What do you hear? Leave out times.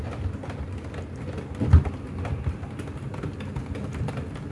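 O gauge model tank locomotive hauling a rake of mineral wagons along the track, with a low rumble and many small clicks and knocks from the wheels on rail joints and pointwork.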